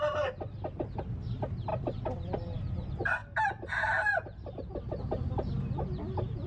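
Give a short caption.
Gamecock roosters.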